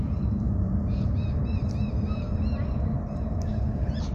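Birds chirping: a quick run of short repeated chirps starting about a second in, then a single rising chirp near the end, over a steady low rumble.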